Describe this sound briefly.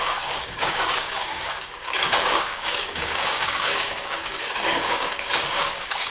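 Plastic keyboard keycaps being stirred and rubbed by hand in a bowl of soapy water: a steady clatter of many small clicks as the keycaps knock against each other and the bowl, with the water swishing.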